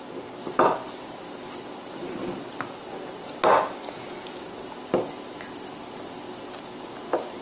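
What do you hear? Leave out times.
About a dozen scattered, irregular clinks and taps of a metal spoon against dishes and a high-chair tray while a toddler is spoon-fed.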